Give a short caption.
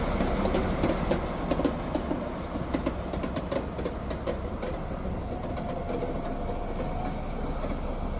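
DB class 218 diesel-hydraulic locomotive running as it pulls away at low speed with a works train, its diesel engine humming steadily.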